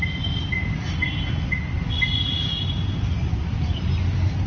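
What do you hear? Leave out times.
Outdoor city ambience: a steady low rumble of distant traffic with faint far-off voices.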